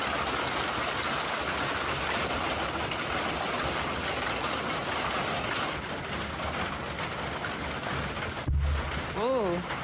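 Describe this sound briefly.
Heavy, steady rain falling.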